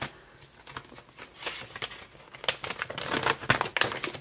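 Paper sheets rustling and crinkling as they are handled, with scattered crackles that grow busier about halfway through.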